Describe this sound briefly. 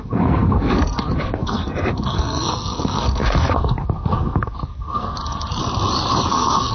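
Sailboat deck winch clicking as a line is hauled in around its drum, with rope rubbing and running through the boat's fittings. A hiss comes and goes several times over it.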